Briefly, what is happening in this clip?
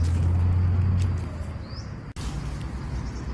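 Dry leaf litter rustling.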